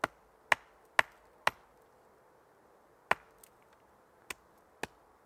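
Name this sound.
hatchet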